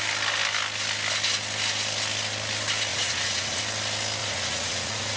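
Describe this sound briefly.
Morbark Beever M8D brush chipper running steadily while its disc chips leafy brush and blows the chips out of the discharge chute.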